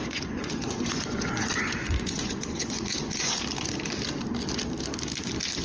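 Panini Prizm basketball trading cards being handled and flipped through, with plastic crinkling: a run of soft rustles and small irregular ticks, a little louder about three and a half seconds in and again near the end.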